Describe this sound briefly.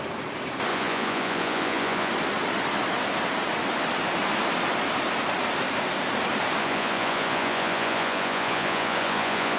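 Steady rushing of the Kiutaköngäs rapids on the Oulanka river: fast water pouring over rock in a dense, even hiss.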